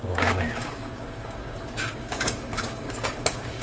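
Wooden chopsticks clicking lightly against the stainless hot pot and dipping bowl, about half a dozen small clicks over the second half, while lamb slices are cooked in the broth. A short murmur of voice comes about half a second in.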